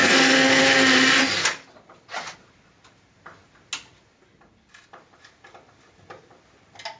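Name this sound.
power drill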